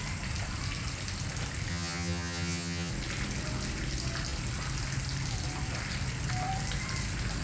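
Steady background noise with a low rumble and light, rain-like crackling throughout; no clear event stands out.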